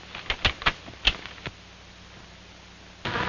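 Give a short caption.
A paper garment bag rustling and crackling as it is handled.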